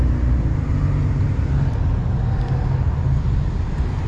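Road traffic: motor vehicles running past, a steady low rumble with an engine hum that gives way to a broader rumble about half a second in.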